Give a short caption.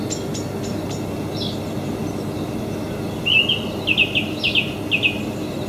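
Wild birds chirping and calling in short, scattered phrases.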